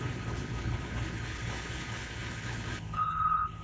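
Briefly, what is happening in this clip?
Converted short school bus reversing into a garage bay: a broad vehicle rumble.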